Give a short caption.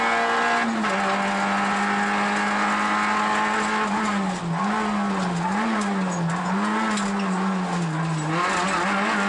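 Rally car engine heard from inside the cabin, held at high revs under hard acceleration along the stage.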